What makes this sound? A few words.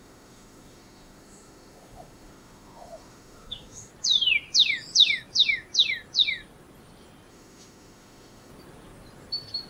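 songbird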